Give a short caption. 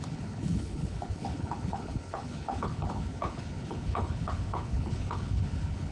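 Hands working a Honda CB450 carburetor.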